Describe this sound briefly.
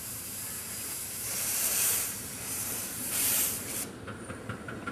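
Miniature live-steam locomotive.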